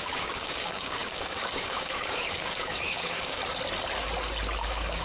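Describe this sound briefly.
Water boiling in a stainless steel pot: a steady bubbling hiss with many small pops.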